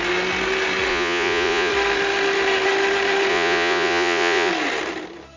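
Electric mixer grinder with a steel jar grinding spinach leaves with a little water into juice. The motor starts at once into a steady whine, runs for about five seconds, then winds down and stops.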